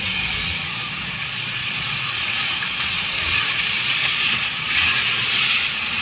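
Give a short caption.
Engines of off-road 4x4 trial vehicles revving hard as they climb through a rocky ditch, the pitch rising and falling again and again.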